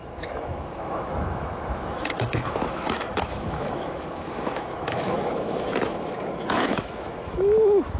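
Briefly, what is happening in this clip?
Skateboard wheels rolling over concrete, with repeated sharp clacks of the board striking the ground.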